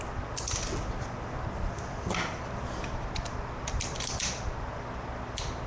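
Scattered sharp clicks and small taps, about six of them, the loudest about two seconds in, from handling a miniature toy pistol.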